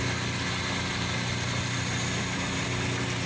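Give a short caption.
Pressure-washer pump running with a steady hum under the even hiss of a water jet spraying into an air-conditioner coil.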